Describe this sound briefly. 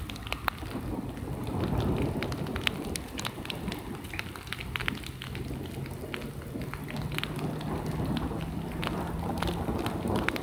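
Night thunderstorm.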